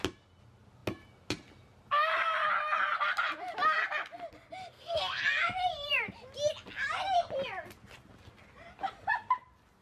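A rubber playground ball bouncing sharply on a concrete driveway three times, then loud laughing and shrieking from the players that runs for several seconds.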